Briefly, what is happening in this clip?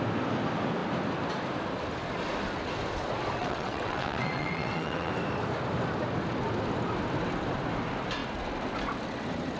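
Busy outdoor crowd ambience: many voices talking at once over a steady background rumble.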